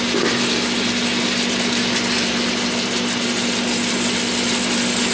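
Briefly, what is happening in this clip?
Grouse breasts frying in butter in frying pans on a gas stove, a steady sizzle, over a steady low hum.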